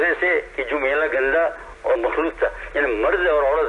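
Only speech: a man preaching in Urdu and quoting Arabic Quran verses.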